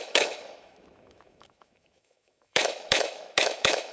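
Semi-automatic pistol fired rapidly: a quick pair of shots, a pause of about two seconds, then a fast string of five shots at roughly three a second, each shot ringing briefly after.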